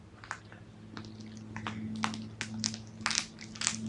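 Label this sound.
clicks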